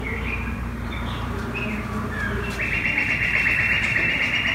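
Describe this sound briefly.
Bird calls: short chirps sliding down in pitch.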